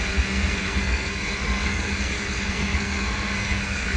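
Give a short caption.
Snowmobile engine running at speed, with a heavy low rumble under a steady engine note.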